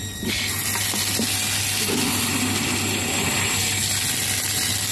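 Filtered water pouring from an opened tap outlet and splashing into a plastic water tank: a steady rushing hiss that starts about half a second in.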